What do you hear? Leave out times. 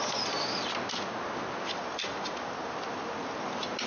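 Tent poles clicking and clacking a few times as a dome tent is taken down, over a steady outdoor background hiss. A few short high bird whistles and chirps sound over it.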